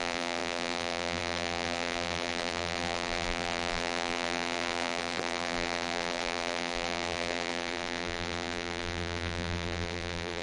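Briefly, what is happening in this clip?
Steady rushing of muddy floodwater flowing over and along a dirt road.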